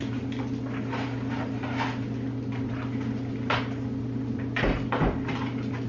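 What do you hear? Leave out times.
Scattered knocks and clatters of household items being handled and set down in a closet.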